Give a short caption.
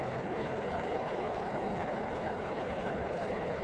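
KiHa 40 diesel railcar under way, its N-DMF13HZI diesel engine droning under a steady rumble of wheels on the rails.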